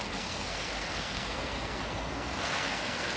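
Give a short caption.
Wind rumbling on the microphone, with a van passing close by on the wet road.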